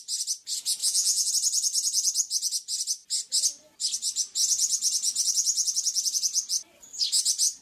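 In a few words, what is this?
songbird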